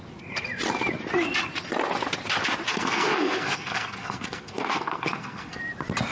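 Tennis rally on a clay court: about five sharp racket-on-ball hits, one to two seconds apart, with the players' grunts on some of the shots.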